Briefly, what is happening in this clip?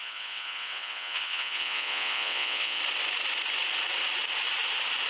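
Homemade bandsaw sawmill driven by a small gasoline engine, sawing lengthwise through a log.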